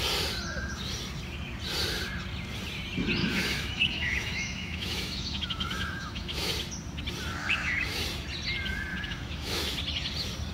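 Birds chirping and calling repeatedly, short whistled and trilled notes, over a steady low background rumble.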